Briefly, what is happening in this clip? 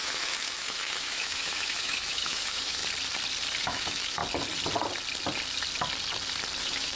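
Sliced steak sizzling and frying in very hot butter, a steady high hiss.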